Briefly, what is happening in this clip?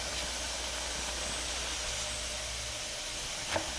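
Noodles being stir-fried in a wok over a high-flame gas wok burner: a steady sizzling hiss with frequent clicks and clanks of metal utensils scraping and striking the wok.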